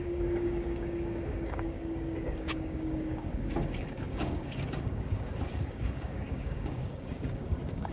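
Level crossing barriers rising, with a steady hum from the barrier mechanism that stops about three and a half seconds in as the booms reach upright. A car then starts over the crossing with a low engine rumble and a few sharp clacks.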